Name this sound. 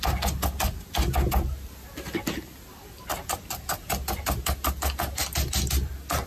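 paintbrush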